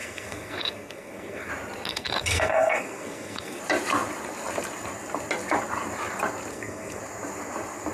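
Water poured from a glass into a pot of fried spiced beef, then a wooden spatula stirring the meat and liquid. Scattered knocks and scrapes sound against the pot, the loudest a cluster about two seconds in.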